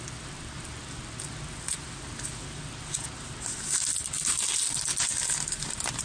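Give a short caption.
Packaging of a packet of crystals crinkling as it is handled.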